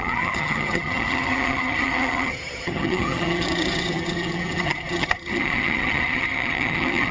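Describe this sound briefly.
Electric drive motors and gearboxes of a FIRST Robotics Competition robot whining up and down in pitch as it drives and manoeuvres, heard up close from a camera mounted on the robot.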